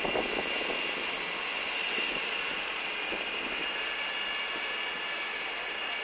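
Helicopter running on the ground: a steady high turbine whine over an even rush of engine and rotor noise.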